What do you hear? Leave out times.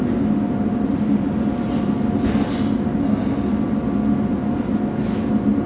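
Alstom Citadis tram standing with a steady low hum and a constant tone from its onboard equipment.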